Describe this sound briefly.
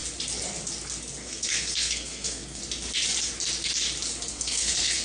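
Cold shower spray running steadily and splashing unevenly over a person's head.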